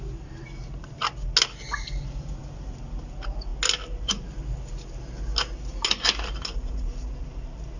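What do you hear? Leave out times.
Irregular sharp metallic clicks and ticks of an adjustable wrench gripping and turning a threaded metal fitting into the brass-threaded insert of a PPR pipe elbow, over a low steady rumble.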